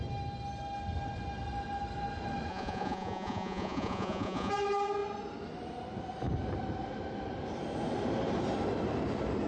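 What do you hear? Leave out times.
New York City subway train: a steady pitched whine that rises in pitch.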